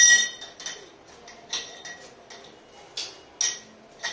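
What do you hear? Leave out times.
Thin carbon-steel tubes of a collapsible wardrobe frame clanking against each other.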